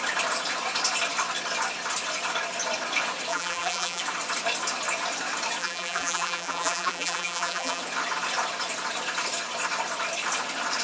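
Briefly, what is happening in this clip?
Aquarium water trickling and bubbling steadily, a continuous fine crackle of splashing, over a steady low hum.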